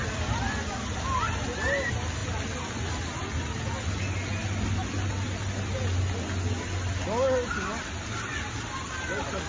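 Steady hiss and splash of splash-pad fountain jets and sprays, with children's high shouts and calls scattered over it.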